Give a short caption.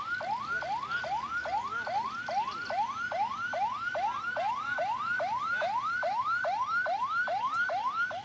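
Ambulance siren on a Hyundai H-1 ambulance, sounding in fast yelp mode.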